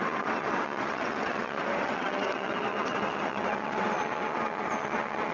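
Steady distant rumble of an Amtrak Cascades train moving away, with a few faint bird chirps in the second half.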